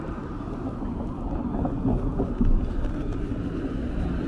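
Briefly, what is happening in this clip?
Street traffic.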